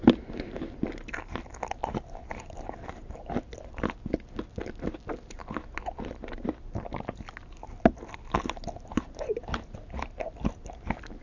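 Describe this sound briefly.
Close-miked chewing of crunchy food: a dense, irregular run of sharp crunches and mouth clicks.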